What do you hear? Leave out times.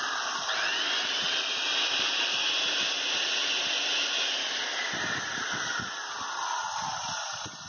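Vintage Hitachi belt sander (about 1964, cast-aluminium housing, 100 V) running with a steady high motor whine.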